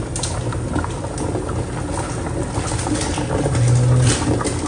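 A steel pot of lentils and vegetables in water bubbling and crackling as it heats on the stove, with a brief low hum about four seconds in.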